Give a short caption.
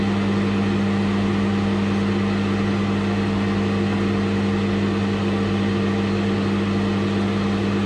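Geared-head metal lathe running steadily with a brass bush spinning in the chuck, a constant mechanical drone.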